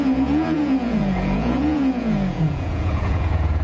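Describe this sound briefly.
2010 Kawasaki Ninja 250's 249cc liquid-cooled, carbureted parallel-twin engine idling.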